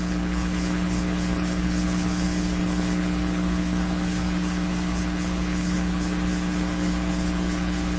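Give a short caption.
Steady electrical mains hum with a faint hiss, unchanging throughout, in place of any sound from the scene on screen.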